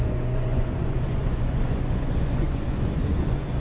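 1987 Kawasaki ZL1000's four-cylinder engine pulling in fifth gear as the bike accelerates from about 45 to 65 mph, its steady note stepping up a little in pitch near the end. Heavy wind rush over the microphone from riding at speed.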